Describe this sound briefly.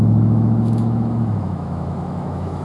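Diesel railmotor engine pulling away.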